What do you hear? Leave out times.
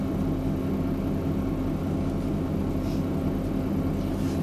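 Mitsubishi Fuso Aero Midi MK (KK-MK23HH) bus's 6M61 six-cylinder diesel idling steadily while the bus stands still, heard from inside the passenger cabin.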